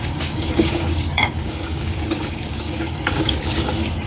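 Kitchen tap running into a stainless steel sink, splashing over mussels and a bowl as they are rinsed by hand, with a few light clinks, the sharpest about one and a half seconds in.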